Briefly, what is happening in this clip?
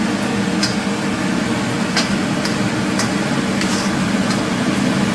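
A kitchen chimney fan runs with a steady hum, while a metal spatula scrapes and taps now and then against an aluminium kadai as thick semolina halwa is stirred.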